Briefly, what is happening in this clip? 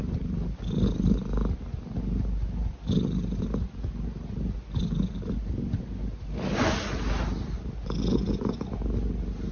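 Domestic cat purring while being stroked: a faint low rumble that swells and fades with each breath.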